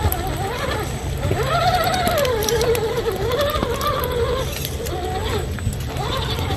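Electric motor and drivetrain of a scale RC crawler truck whining, the pitch rising and falling as the throttle is worked, with scattered light clicks.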